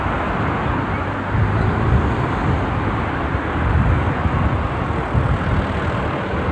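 Street traffic: cars driving past close by, a steady road noise with a low rumble.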